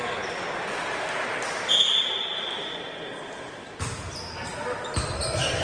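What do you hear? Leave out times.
Players' voices and calls echoing in a large gymnasium, with repeated knocks of a volleyball bouncing and being hit on the hardwood court.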